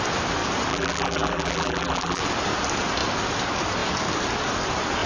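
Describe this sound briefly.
Heavy rain falling steadily, with single drops ticking sharply through the hiss.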